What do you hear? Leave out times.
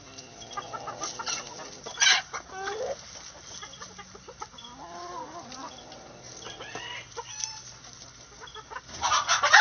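A flock of chickens clucking and calling while they feed.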